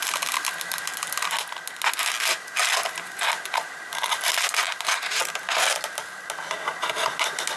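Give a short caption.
Clear tape being picked and peeled off a foam RC plane fuselage with metal tweezers: scratchy scrapes and small clicks.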